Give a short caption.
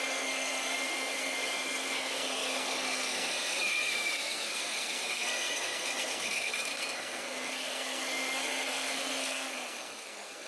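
Bench drill press switched on with a sudden start, running steadily as its twist bit drills through stacked steel plates.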